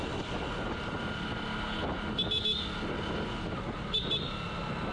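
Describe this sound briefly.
Hero Glamour 125 cc single-cylinder motorcycle running at road speed, heard from the rider's seat, with about eight short, sharp sounds in the first two-thirds.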